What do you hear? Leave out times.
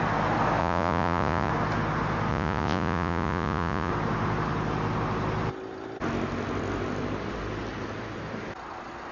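Road traffic: cars passing.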